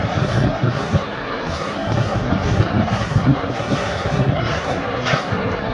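Steady background hiss with uneven low rumbling and a few brief faint rustles; no speech.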